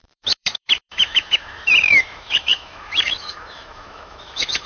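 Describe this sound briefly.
Looped recording of birds chirping.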